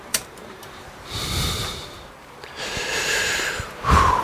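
A man breathing out hard through the nose twice, then a louder short sigh with a falling pitch near the end. There is a single sharp click just before the first breath.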